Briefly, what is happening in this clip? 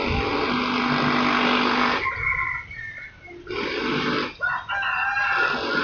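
Drawn-out animal calls in three bouts.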